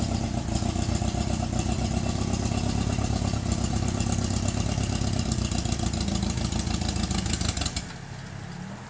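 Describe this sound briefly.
Engine of an English-built Allis-Chalmers B tractor from around 1951, a small four-cylinder, running steadily as the tractor drives away.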